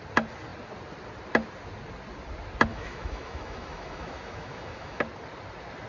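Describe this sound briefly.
Folding knife slicing a dry sausage into rounds, the blade tapping the tabletop as it comes through each cut.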